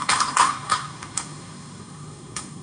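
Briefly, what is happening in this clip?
Light clicks and taps of a small screwdriver working the heatsink screws out of a graphics card's circuit board, with the screws and card being handled.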